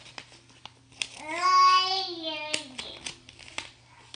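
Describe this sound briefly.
Sheet of printer paper being folded and creased by hand: soft crinkling rustles and small clicks.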